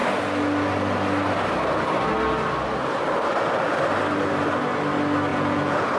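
Ocean surf washing in and easing off in slow swells, with soft, steady low tones held underneath.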